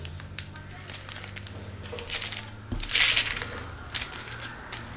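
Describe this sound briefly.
Foil trading-card pack wrappers crinkling and cards being handled, with scattered crackles and a few sharp clicks.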